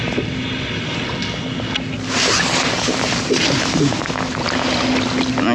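Spinning reel winding in line, then water splashing as a small tautog (blackfish) thrashes at the surface beside the kayak. A single sharp click comes about two seconds in, and the splashing and ticking grow louder from there.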